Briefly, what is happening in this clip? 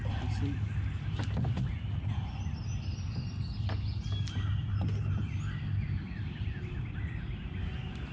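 Songbirds chirping and calling, over a steady low rumble, with a few sharp knocks.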